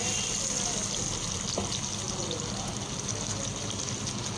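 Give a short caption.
Whole masala-coated fish frying in hot oil in a pan, a steady sizzle with scattered small pops.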